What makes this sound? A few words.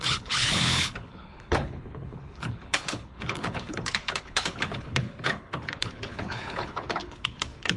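power drill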